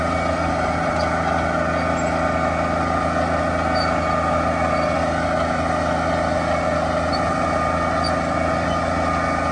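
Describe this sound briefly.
Allis-Chalmers crawler tractors' Detroit Diesel two-stroke engines running steadily under load while pulling ploughs.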